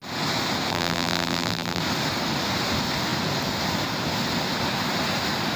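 Muddy floodwater rushing fast in a flooded street, a loud, steady noise of churning water.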